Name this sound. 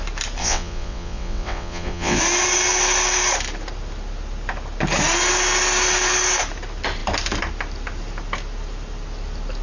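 power drill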